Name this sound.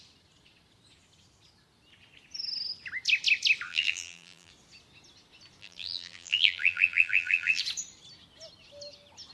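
bird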